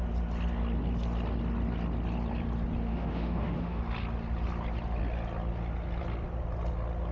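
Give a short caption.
Wind buffeting the microphone in a gusty low rumble, with the steady drone of a distant engine underneath.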